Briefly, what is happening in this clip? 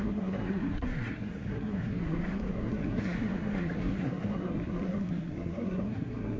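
Steady wind rumble on a bicycle-mounted camera's microphone while riding, mixed with road and street-traffic noise.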